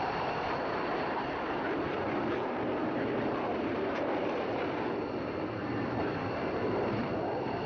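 Steady, loud jet noise from a JASDF F-15J Eagle fighter's twin turbofan engines as it flies over.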